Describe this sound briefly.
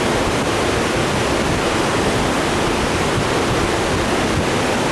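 Steady rushing of a creek running fast and turbulent below a low dam, swollen and muddy after rain.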